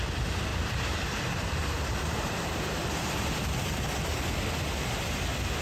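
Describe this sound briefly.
Rainy city street traffic: cars driving past on wet pavement with a steady hiss of tyres and spray and a low engine rumble.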